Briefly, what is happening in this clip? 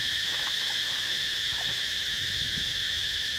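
A steady, high-pitched chorus of insects droning without a break.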